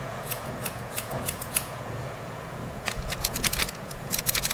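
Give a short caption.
Hairdressing scissors snipping through sections of wet hair.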